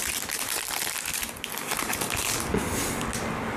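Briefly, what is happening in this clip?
Plastic wrapper of a trading-card pack being torn open and crinkled.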